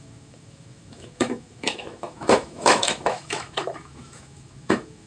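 A run of short clicks and light knocks as makeup products and containers are handled and set down, starting about a second in, loudest around the middle, with a last single knock near the end.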